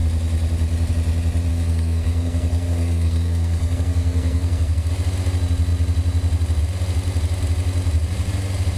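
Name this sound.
motorcycle engine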